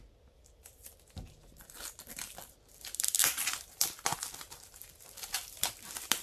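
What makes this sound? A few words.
plastic wrap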